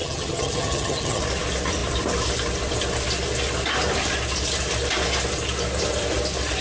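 Kitchen faucet running into the sink, a steady soft hiss, with three light knocks about one and a half, three and a half and four and a half seconds in.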